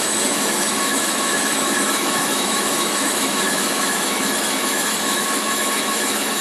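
Steady whirring machine noise with several faint, high, steady whining tones, unchanging throughout; no welding arc is heard.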